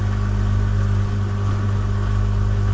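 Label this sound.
laundry machine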